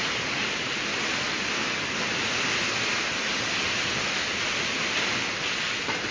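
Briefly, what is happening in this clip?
Typhoon wind and heavy driving rain: a loud, steady rushing noise that swells and eases a little with the gusts.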